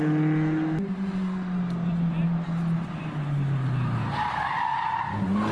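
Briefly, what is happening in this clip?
Škoda 130 rally car's four-cylinder engine revving hard on a special stage. Its pitch climbs and drops again and again through gear changes and lifts, and the tyres squeal.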